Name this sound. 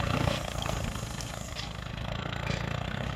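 tractor engine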